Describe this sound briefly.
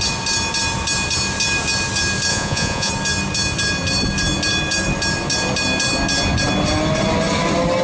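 Level crossing warning bells ringing with rapid, even strikes.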